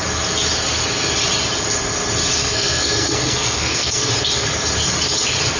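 Water running from a handheld sprayer at a salon shampoo basin: a steady hiss of spray with a few sharper splashes and drips into the basin.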